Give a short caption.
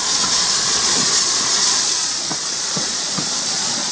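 Hudswell Clarke 0-6-0 saddle tank steam locomotive hauling coaches past, with a loud, continuous hiss of escaping steam and scattered clicks and knocks of wheels running over the track.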